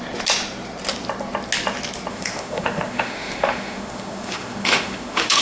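Tostitos tortilla chips crunching and clicking as they are scooped through dip in a bowl and bitten, in scattered sharp crackles.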